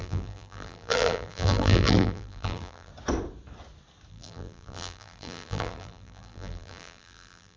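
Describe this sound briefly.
Hand tool, most likely a hammer, striking wooden roof boards overhead.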